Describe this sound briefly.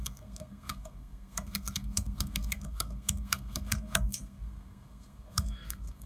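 Typing on a computer keyboard.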